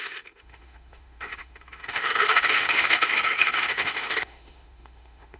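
A clank at the very start, then about two and a half seconds of rattling, scraping noise as a floor jack is pulled across the driveway on its wheels.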